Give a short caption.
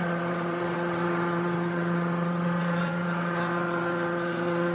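Hydraulic scrap-metal baling press's power unit running with a steady hum, a low drone with several even tones above it, while the press ejects the finished bale from the chamber.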